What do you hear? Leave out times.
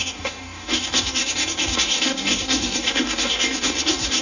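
Plastic pry tool scraping old thermal pad residue off a graphics card's backplate in quick, repeated strokes.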